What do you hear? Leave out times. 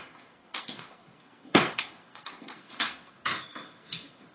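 Metal curtain rod and its hardware clinking and rattling as curtains are slid along it, taken down and rehung.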